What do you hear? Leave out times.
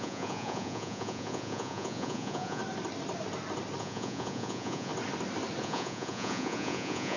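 Small coffee-cup Stirling engine running, a faint rhythmic ticking from its moving parts over a low hiss.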